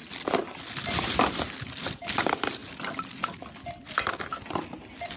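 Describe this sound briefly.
Thin plastic shopping bags rustling and crinkling in irregular bursts as they are handled, with occasional light knocks of packed toy food and boxes.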